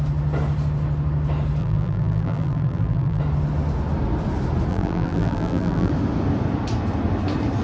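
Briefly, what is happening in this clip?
Passenger train running, heard from inside a carriage.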